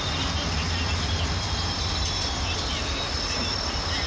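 Outdoor countryside ambience: insects trilling steadily at a high pitch, with a few faint chirps, over a steady low rumble.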